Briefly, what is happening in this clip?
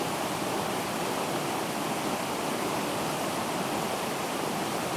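River water rushing steadily over rocks in shallow rapids, a continuous even rush with no breaks.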